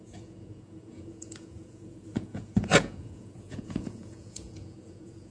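Plastic reagent bottles handled in a cardboard kit box: a short cluster of light knocks, clicks and scrapes around the middle, the sharpest about two and a half seconds in.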